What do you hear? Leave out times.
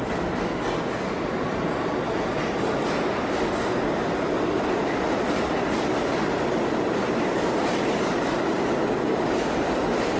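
New York City subway train running along the platform, a loud steady rumble of wheels and motors with clattering clicks from the wheels on the rails.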